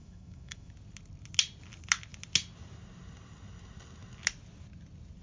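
A lighter clicked several times to light a candle wick. There is a faint click first, then three sharp clicks close together, and one more click later on.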